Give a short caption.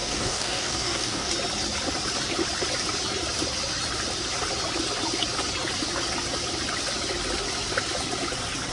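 Water trickling steadily into a small fish pond.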